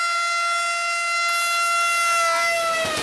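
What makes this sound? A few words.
train horn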